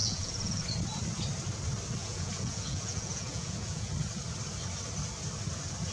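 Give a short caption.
Artificial rain from an aviary sprinkler falling through the foliage.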